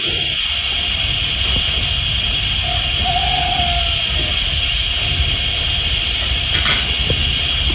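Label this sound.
hiss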